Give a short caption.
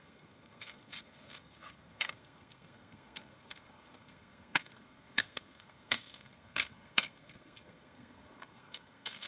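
Machete blade striking and splitting green bamboo stalks: a string of sharp knocks and cracks at irregular spacing.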